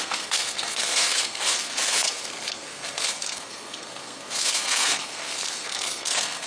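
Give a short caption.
Plastic bags crinkling and rustling in irregular bursts as a small dog roots through them with her head.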